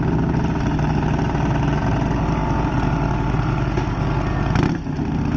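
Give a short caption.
Classic motorcycle engines running as bikes pull away one after another, among them small BSA Bantam two-strokes.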